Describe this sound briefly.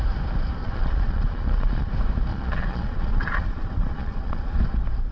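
Wind buffeting the microphone of a mountain-bike-mounted camera over the low rumble of the tyres rolling down a dirt trail, with frequent knocks and rattles from the bike over bumps.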